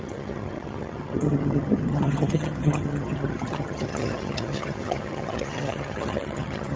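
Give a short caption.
A hooked bass being fought and landed into a boat: wind on the microphone and water noise, with scattered sharp knocks and clicks on the boat as the fish is brought aboard.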